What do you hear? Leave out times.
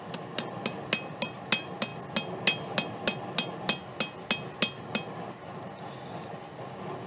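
Hand hammer striking the jaws of blacksmith tongs on a Doyle anvil, each blow ringing: a few blows.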